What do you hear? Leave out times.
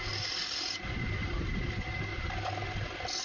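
Wood lathe turning a wooden disc while a hand-held turning chisel cuts into its face.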